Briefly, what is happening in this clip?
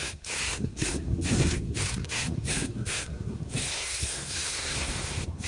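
Aerosol spray-paint can hissing in many short on-and-off bursts as a light first coat is dusted onto a brake caliper. Wind rumbles on the microphone underneath.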